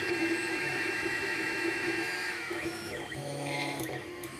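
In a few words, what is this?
3D printer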